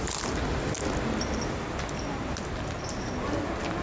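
Footsteps crackling and rustling through dry vegetation and debris, with a loud crackle just after the start and a couple of sharp clicks, over a low steady rumble on the handheld microphone.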